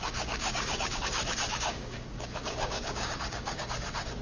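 Raw cassava root being grated on a flat handheld metal grater: quick, even scraping strokes, several a second, with a brief pause about two seconds in.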